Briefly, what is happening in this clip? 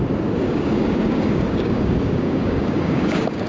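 Steady rushing noise of wind and creek water on the microphone.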